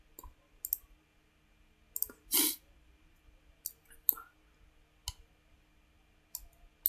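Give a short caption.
Computer mouse clicking: about a dozen short, sharp clicks at irregular intervals.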